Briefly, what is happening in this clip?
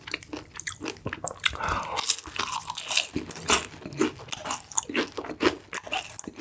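Close-miked crunching and chewing of cheese-sauce-dipped fried chicken: a dense run of crisp crackles, with a few louder bites along the way.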